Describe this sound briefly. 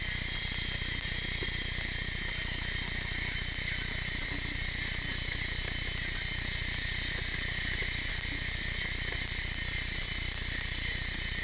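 Blade mCX Tandem Rescue micro RC helicopter's electric motors and twin rotors whining steadily in flight.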